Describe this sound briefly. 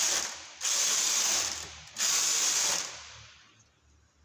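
Chunky knitting machine carriage being pushed back and forth across the needle bed, knitting rows.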